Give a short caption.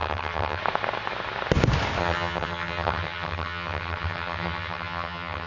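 Fireworks finale.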